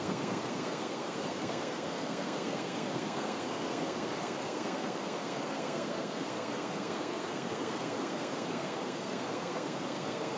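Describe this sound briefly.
Steady rushing of whitewater from a standing river wave.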